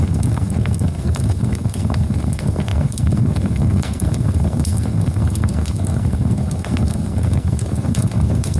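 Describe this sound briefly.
Wood fire burning in a fireplace: a steady low rumble of flames with sharp crackles and pops at irregular intervals, a few of them louder than the rest.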